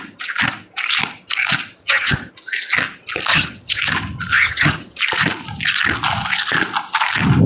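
Freezer frost being chewed close to the microphone: a steady run of crisp crunches, about two a second.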